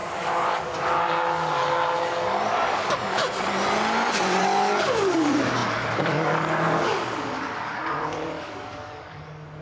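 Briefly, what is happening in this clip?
Race cars driven flat out past the track: engines rev high, drop at each gear change and fall in pitch as each car goes by, in several loud passes with quieter gaps between.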